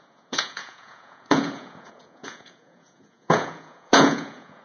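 A rapid, uneven run of gunshots, about six sharp cracks in four seconds, some much louder than others, each with a short echoing tail.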